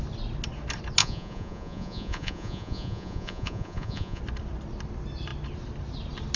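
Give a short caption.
Scattered light clicks and taps of screws, washers and a plastic guard plate being handled as the screws are started by hand into clips under a motorcycle, at an uneven pace over a low steady hum.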